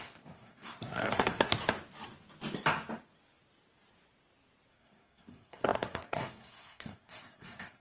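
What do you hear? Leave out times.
Close handling noise: irregular rustling, scraping and knocking in two spells.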